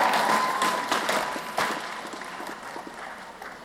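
Light scattered applause from the audience after a graduate's name is called, fading away within about two seconds into near silence.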